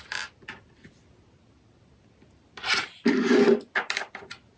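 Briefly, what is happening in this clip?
Plastic LEGO bricks clicking and clattering against the tabletop and each other as they are picked from a pile and handled, in short irregular bursts.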